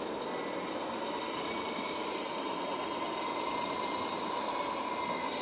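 Radio-controlled scale Mercedes-Benz Arocs dump truck running: a steady mechanical whirring and rattle with a thin, even whine.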